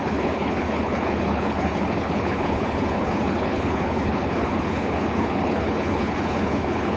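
Diesel locomotive standing at a platform with its engine idling, a steady low rumble that does not change.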